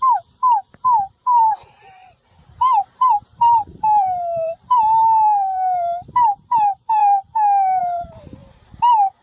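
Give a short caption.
Puppies howling.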